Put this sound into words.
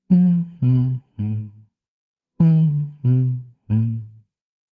Sound effects > Human sounds and actions
Me, just buzzing around.
buzzing, just, Me